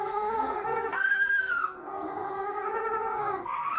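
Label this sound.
puppy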